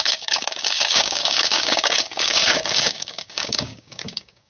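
Foil wrapper of a hockey card pack being torn open and crinkled by hand, a dense crackle that stops about four seconds in.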